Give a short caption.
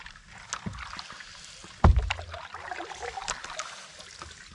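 Single-blade wooden paddle strokes in an open folding canoe: the blade swishing and dripping through the water, with water lapping at the hull and a few light clicks.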